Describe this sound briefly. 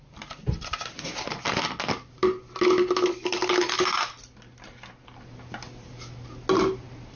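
Small plastic parts handled on a hard workbench.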